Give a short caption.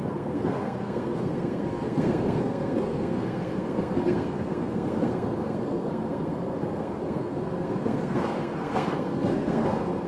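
Car cabin noise while driving at highway speed: a steady rumble of tyres and engine, with a few brief knocks or rattles along the way.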